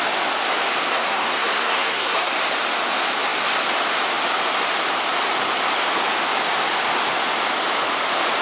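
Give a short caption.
River water pouring over a low boulder weir and churning into white water below it: a steady, unbroken rush.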